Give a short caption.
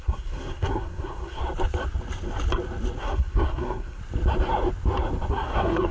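Wind buffeting the microphone in a heavy, uneven rumble, mixed with water sloshing and splashing as someone wades through a shallow river, with a few sharp splashes.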